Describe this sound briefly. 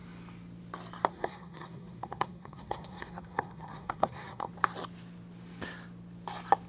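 Scattered light clicks and taps as a plastic oil filter cap and its paper filter cartridge are handled in gloved hands, over a steady low hum.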